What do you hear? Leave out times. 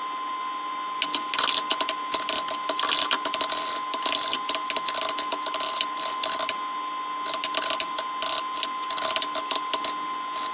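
Typing on a computer keyboard: quick runs of sharp key clicks in bursts, with a few short pauses. A faint steady hum lies underneath.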